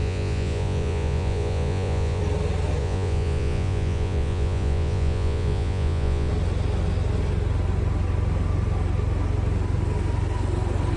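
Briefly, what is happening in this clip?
Screw vacuum pump skid driven by an Isuzu 6HH1 six-cylinder diesel engine running steadily under test, a constant loud low drone.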